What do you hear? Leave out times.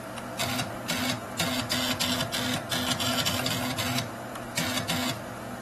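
Stepper motor driving the belt-driven X-axis carriage of a RepRap Prusa II 3D printer along its rods in about a dozen short moves.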